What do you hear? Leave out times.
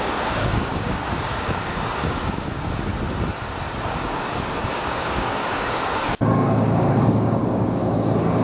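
Steady industrial machinery noise.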